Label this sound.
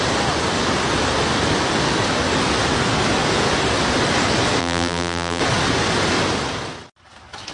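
hail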